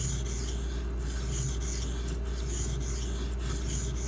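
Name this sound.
knife sharpening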